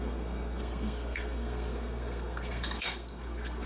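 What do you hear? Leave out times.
Fork clinking against a dinner plate now and then while eating.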